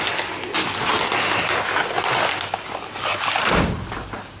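Crinkling of a snack pouch as a toddler rummages in it for puffed snacks, with a duller bump about three and a half seconds in.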